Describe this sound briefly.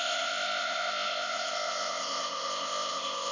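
A high-speed rotary grinder with a small grinding stone grinds out the hole of a steel gate-latch keeper plate to fine-tune the latch's fit.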